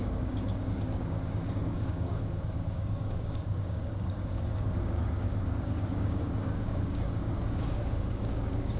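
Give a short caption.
Interior sound of a moving Ikarus-bodied DAF single-deck bus: a steady engine and drivetrain drone with a whine that rises slowly a couple of times as it pulls, and interior fittings rattling lightly.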